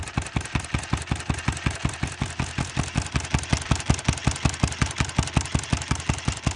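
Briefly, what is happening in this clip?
Home-made overhead-valve flywheel engine, fitted with a muffler, running steadily with a fast, even beat of firing strokes.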